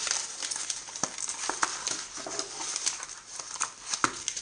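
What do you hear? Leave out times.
Paper wrapping and a cardboard box crinkling and rustling as a parcel is unwrapped by hand, with irregular sharp crackles and a few taps as the box is handled.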